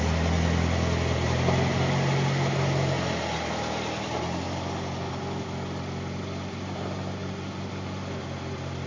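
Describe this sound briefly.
Austin-Healey Sprite 1098 cc A-series four-cylinder engine with an SU carburettor, in a 1959 Morris Minor, running just after a cold start after sitting for over a week. It idles high and a little unevenly.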